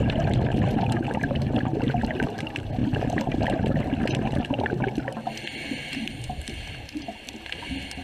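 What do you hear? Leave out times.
Scuba diver breathing through a regulator underwater.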